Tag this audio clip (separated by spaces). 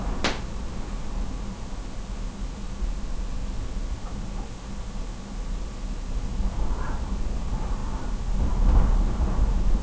weather wind whistling gusts storm window rattling